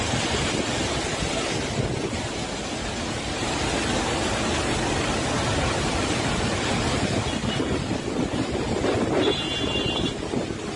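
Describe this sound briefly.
Muddy floodwater torrent cascading down a steep hillside: a loud, steady rush of water, with wind buffeting the phone's microphone.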